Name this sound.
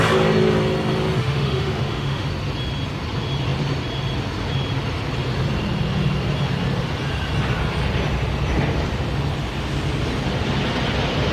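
engine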